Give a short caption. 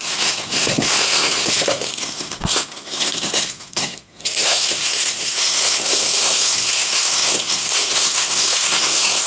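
Plastic packaging crinkling and rustling as a plastic mailer is cut open and clear cellophane bags are handled, with three isolated sharp clicks.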